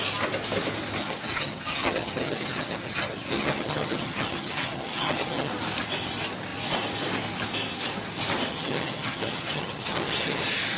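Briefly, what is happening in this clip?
Full-automatic biscuit cartoning machine running: a dense, continuous clatter of small knocks and clicks from its moving parts over a steady low hum.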